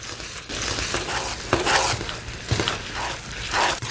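Metal tongs tossing egg noodles through sauce in a nonstick skillet: faint wet stirring with a few light clicks.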